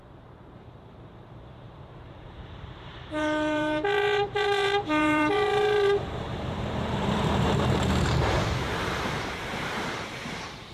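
British Rail Class 37 diesel locomotive sounding its two-tone horn in five short blasts that alternate low and high notes. It then passes close by, its English Electric engine growling louder to a peak and fading away.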